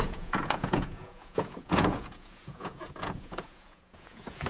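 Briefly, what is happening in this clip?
Hard plastic cases and DeWalt tool boxes being set down, shoved and slid into the back of a Land Rover Defender: a long string of irregular thuds, knocks and scrapes, some with heavy low bumps against the vehicle's floor.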